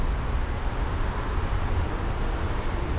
Soundscapes > Urban
Nighttime Crickets in Florida 1
A nighttime recording of crickets from an urban backyard in north Florida in December. Traffic can be heard low in the background.
crickets, florida, night, tallahassee, winter